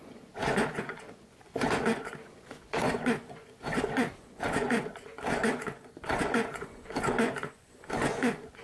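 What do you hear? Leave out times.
Small four-stroke petrol model hit-and-miss engine being flicked over by hand at its flywheel to start it.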